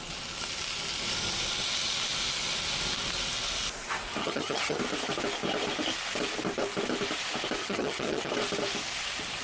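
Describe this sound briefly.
Shredded cabbage and squid balls sizzling in a hot wok.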